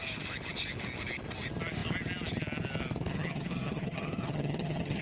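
Helicopter in flight, its rotor beating with a fast, even chop. Short bursts of crew voices on the radio break in twice.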